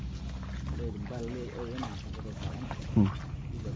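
Indistinct voices talking, with a short louder vocal sound about three seconds in, over water sloshing as water buffalo wade in a shallow pond.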